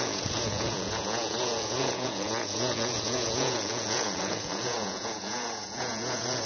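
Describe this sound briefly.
Corded electric string trimmer running, its motor whine wavering in pitch as the line cuts grass.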